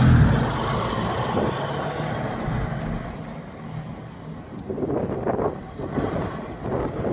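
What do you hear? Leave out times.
Car engines running and revving on a city street.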